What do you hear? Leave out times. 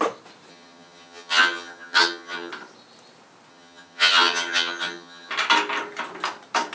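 Irregular metallic clicks and clinks from hand adjustments on a round-column milling machine with the spindle stopped: handles, locks and tools knocking on metal, coming in clusters, some clinks ringing briefly.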